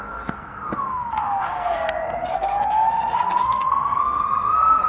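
Emergency vehicle siren wailing: one slow cycle that drops in pitch about a second in, then climbs gradually back up.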